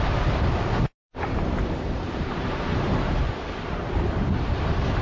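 Gentle sea waves washing onto a sandy beach, with wind rumbling on the microphone. The sound cuts out completely for a moment about a second in, then resumes.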